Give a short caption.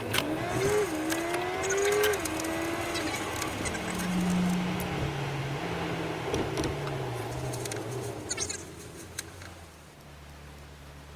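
Car interior driving sound, sped up, with the engine's pitch rising and falling in quick glides as the car slows and accelerates through traffic.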